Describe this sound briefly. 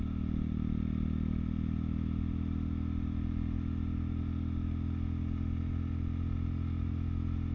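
Buell motorcycle with a Harley-Davidson-based engine running under way at a steady cruise.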